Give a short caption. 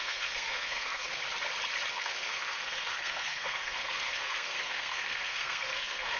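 Small mountain stream splashing and trickling over rocks and down a little cascade.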